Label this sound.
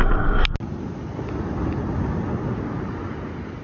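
outdoor ambience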